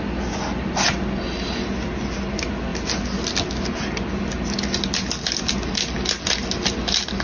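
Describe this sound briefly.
A cardboard LP jacket and its paper contents being handled.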